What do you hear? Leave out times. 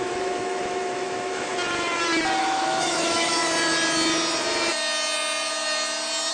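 Benchtop thickness planer running with a steady whine while hardwood boards are fed through and planed.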